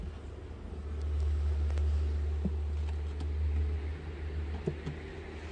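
A low rumble that swells about a second in and eases after about four seconds, with a few light knocks from the wooden hive parts being handled.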